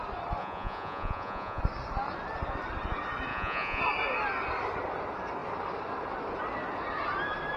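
Outdoor crowd ambience: faint distant voices and calls over a steady background hiss, with soft low knocks from footsteps on a wet path.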